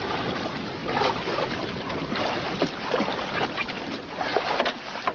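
Sea water sloshing and splashing against the side of a small boat as a scuba diver swims up to it, with wind on the microphone and a few short knocks and splashes.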